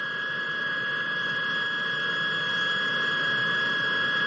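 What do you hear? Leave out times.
Morane-Saulnier MS.760 Paris light jet taxiing towards the listener.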